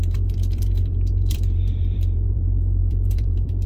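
Steady low engine hum with short crinkles and clicks from a foil Pokémon booster pack being worked open by hand; the wrapper is stiff and hard to tear.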